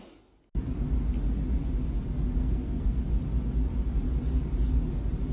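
A loud, steady low rumble that starts abruptly about half a second in and runs on evenly.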